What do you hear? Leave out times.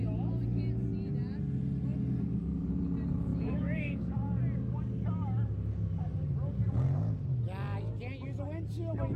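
Engines of 1000cc side-by-side UTVs racing on a dirt track, revving up and falling off as they pass.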